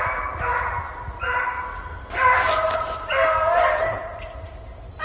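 Beagles baying on the track of a snowshoe hare: a run of long, drawn-out cries, one after another with short gaps, as the pack drives the hare in a circle.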